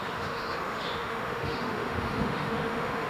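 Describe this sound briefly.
Open-field ambience: a steady insect buzz.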